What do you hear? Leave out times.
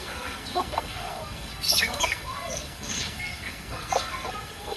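Hens clucking and chicks peeping as they feed on rice scattered on concrete, with many short taps of beaks pecking the ground.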